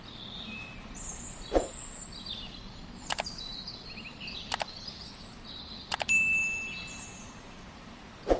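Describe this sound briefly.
Outdoor nature ambience: birds chirping and calling in scattered short phrases over a steady background hiss.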